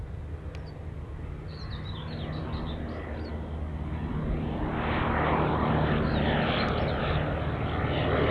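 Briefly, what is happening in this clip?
Single-engine propeller light aircraft taking off and climbing out.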